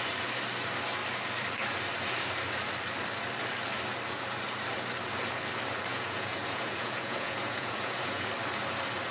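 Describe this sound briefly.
Pork adobo frying and sizzling in a nonstick wok as its sauce cooks down, stirred with a spatula.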